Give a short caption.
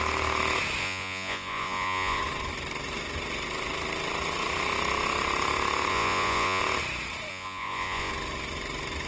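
Honda GX390 single-cylinder four-stroke kart engine at racing speed, rising in pitch along each straight and dropping away as the throttle comes off for the corners, several times over.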